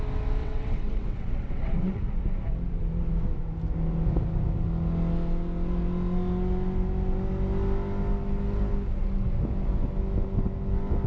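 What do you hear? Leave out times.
Honda Civic's K20 four-cylinder engine under load, heard from inside the cabin, its pitch climbing slowly through long pulls.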